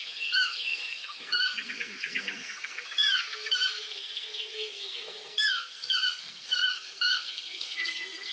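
Toucan calling: about a dozen short notes that rise and fall in pitch, repeated irregularly once or twice a second, over a background of fast chirping trills from other birds or insects.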